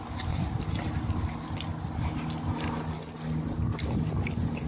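Wind buffeting a phone's microphone as it is carried along, with an uneven low rumble over a faint steady low hum.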